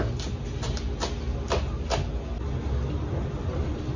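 Chef's knife shredding a roll of cabbage leaves, each stroke ending in a sharp knock of the blade on the cutting board, about two a second, thinning out after the first two seconds.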